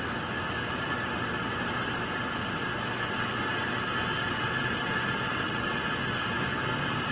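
Steady hiss of oxygen flowing at 20 liters a minute through a plastic tube into a glass bowl, with a faint steady whine over it.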